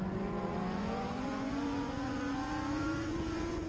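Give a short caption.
Race car engine heard from inside the cockpit, running hard around a short oval.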